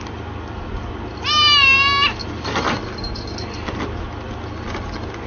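A cat meowing once, a single drawn-out, high-pitched meow lasting just under a second.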